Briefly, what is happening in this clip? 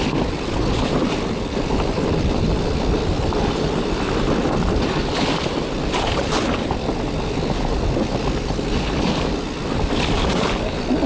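Steady rushing noise of a bicycle being ridden along a dirt trail: wind on the microphone and tyres rolling, with a few short knocks and rattles from bumps.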